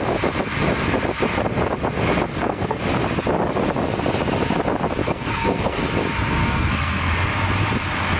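John Deere 437E knuckle-boom log loader running hard, its diesel engine and hydraulics working as the boom swings a tree-length log, with a thin steady whine for a few seconds midway and the engine hum rising in the second half.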